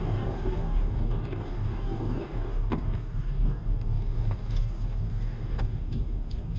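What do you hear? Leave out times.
Wind buffeting a bicycle-mounted action camera's microphone over steady tyre rumble on asphalt.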